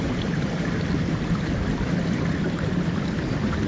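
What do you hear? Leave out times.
Shallow spring water flowing in a thin sheet over the forest floor and a wet meadow, a steady rushing and rippling.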